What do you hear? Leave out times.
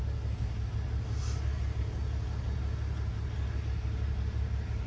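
Semi truck's diesel engine running, a steady low drone.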